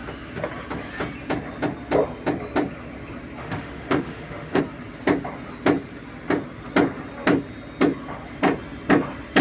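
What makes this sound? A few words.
hammer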